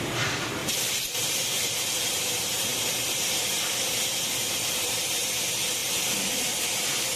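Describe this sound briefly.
Steady hiss of steam from a tyre-curing mould press.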